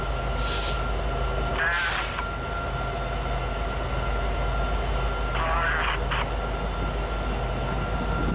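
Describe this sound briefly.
Diesel locomotives of a Norfolk Southern freight train run with a steady low drone as the train approaches.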